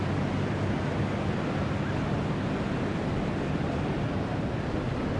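Distant P-51D Mustang's Packard Merlin V-12 engine heard as a steady rushing roar from high overhead, with a faint low drone that fades about three and a half seconds in.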